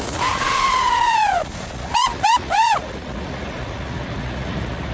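High-pitched whoops from a person: one long rising-and-falling 'woo' and then three short quick ones, which are the loudest sounds. They come over a steady rush of wind and jet-engine noise from a departing Boeing 747.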